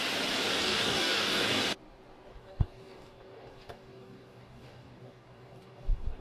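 Ninja countertop blender running at full speed, puréeing cauliflower, then cutting off abruptly about one and a half seconds in. A few knocks and clicks follow as the blender jar is lifted off its base and handled, the sharpest near the end.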